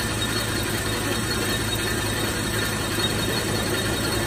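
CNC horizontal boring mill running, a steady low machine hum with an even mechanical whir over it.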